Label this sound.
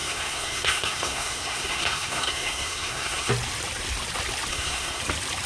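hoe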